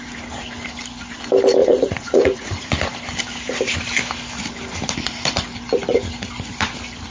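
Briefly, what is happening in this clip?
Metal spoon stirring a watery glitter slime mix in a glass bowl: scattered clicks, knocks and scrapes of the spoon against the glass.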